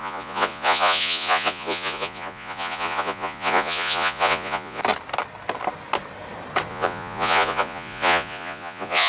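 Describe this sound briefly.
A bunch of keys hanging from the ignition jangling and clinking, mixed with irregular plastic clicks and rattles as the steering column cover is worked loose.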